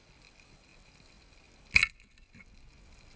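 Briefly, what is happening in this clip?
Underwater recording.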